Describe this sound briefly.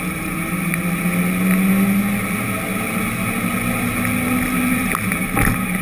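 Muffled engine hum and road noise from a moving vehicle.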